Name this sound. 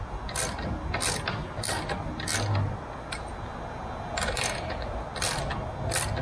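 ratchet wrench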